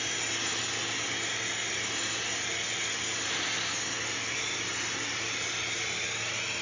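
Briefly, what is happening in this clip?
Vacuum cleaner running steadily with its dusting-brush attachment being worked over a tower fan's grille to suck out dust.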